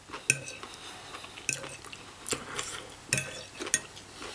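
Metal cutlery clinking and scraping against a plate about five times, spaced out, as food is scooped up.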